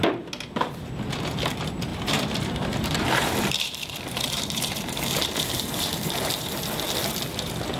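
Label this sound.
pouring cereal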